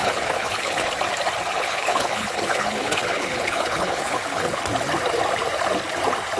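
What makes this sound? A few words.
stream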